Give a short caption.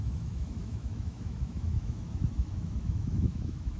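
Low, uneven rumbling on the phone's microphone, swelling louder in places.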